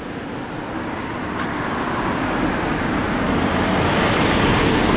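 A car approaching along the road, its tyre and engine noise growing steadily louder.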